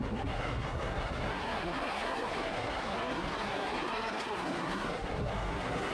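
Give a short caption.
River rapids rushing, with wind buffeting the microphone.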